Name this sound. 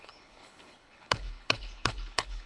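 knocks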